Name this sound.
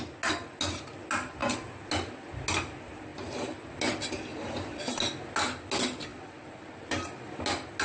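ladle stirring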